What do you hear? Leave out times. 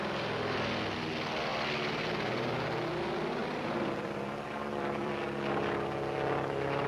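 Propeller airplane's piston engine droning steadily in flight, its pitch slowly shifting.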